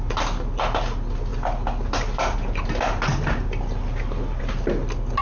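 Tableware clatter: chopsticks and utensils knocking against dishes and a griddle in a string of irregular, sharp clicks over a steady low hum.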